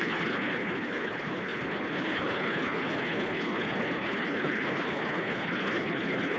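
Steady roar of river water pouring over a low dam and churning into whitewater below it.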